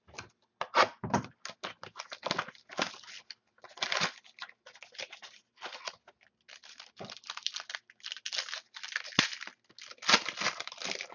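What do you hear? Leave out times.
Hands tearing open and handling football trading card packs: irregular rustling, crinkling and tearing of wrapper, with cards sliding and being shuffled. The sound comes in uneven bursts with short gaps between them.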